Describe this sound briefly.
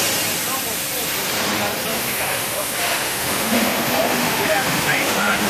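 Indistinct voices of several people talking over a steady, noisy industrial-hall background with a low hum.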